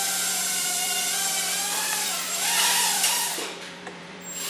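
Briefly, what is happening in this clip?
Hubsan H107D X4 mini quadcopter's four small coreless motors and propellers, a steady high whine in flight.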